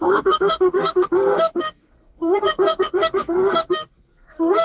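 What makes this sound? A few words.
goose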